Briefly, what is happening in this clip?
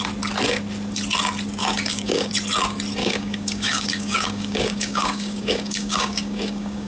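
Hard clear ice being bitten and chewed, a run of irregular sharp crunches.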